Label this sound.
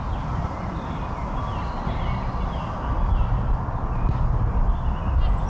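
bird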